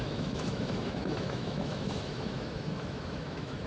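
Footsteps of people walking past on pavement over outdoor background noise, with one sharp click a little over a second in.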